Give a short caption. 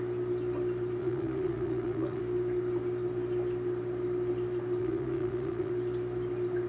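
Aquarium equipment humming steadily at one pitch, with a faint trickle of water.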